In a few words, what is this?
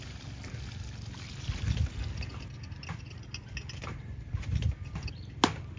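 pouring liquid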